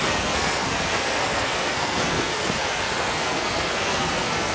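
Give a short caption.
Steady roar of the Rhine Falls, a large waterfall, heard as an even rushing of water.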